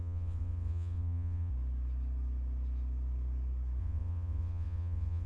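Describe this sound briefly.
The catamaran's motor running steadily as the boat motors along: a constant low drone with a steady hum of several tones above it that does not change.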